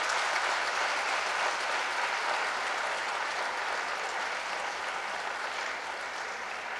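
Audience applauding, the clapping fading slowly toward the end.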